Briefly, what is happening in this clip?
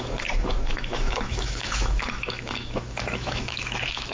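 Close-miked eating of gooseneck barnacles: a dense run of quick wet clicks and squishes as the juicy flesh is twisted from the stalk, bitten and chewed.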